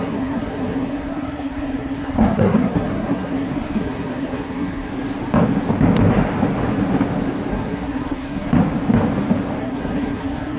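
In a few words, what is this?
fireworks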